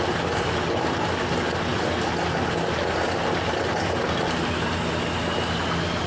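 Portable DC metal disintegrator's electrode arcing into an aluminum rivet, a dense crackling over the machine's steady hum. The crackle stops about four seconds in, as the arc is switched off, leaving the steady hum.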